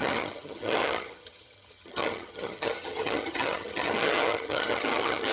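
Pots, pans and lids clattering as they are rummaged through in search of a lid: an irregular string of about seven loud clanks and rattles.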